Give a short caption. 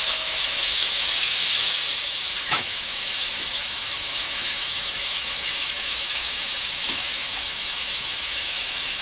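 Chicken strips deep-frying in hot vegetable oil in a cast-iron Dutch oven.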